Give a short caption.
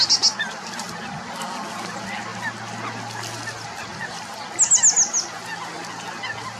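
Wild birds calling around a reed-bed nest.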